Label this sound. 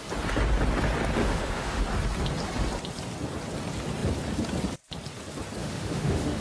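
thunderstorm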